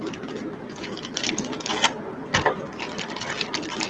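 Clear plastic bags and foil-wrapped card packs being handled, making faint irregular crinkling and clicking, with a couple of sharper crackles about two and two and a half seconds in.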